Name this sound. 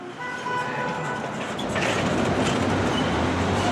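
fire engine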